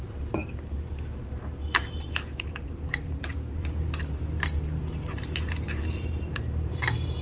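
Metal spoon stirring a wet semolina and curd batter in a bowl: soft squelching, with irregular clicks and taps of the spoon against the bowl, most frequent in the middle.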